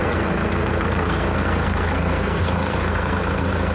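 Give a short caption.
A steady low hum under a faint even background noise.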